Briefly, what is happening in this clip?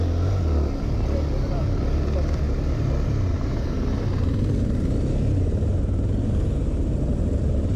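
Police motorcycle engine running as it rides along, with heavy wind rush on the helmet-camera microphone.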